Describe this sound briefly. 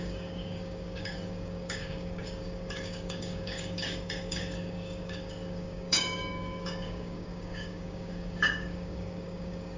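Steel utensils clinking and knocking against a steel kadhai as jaggery is added from a small steel bowl, over a steady low hum.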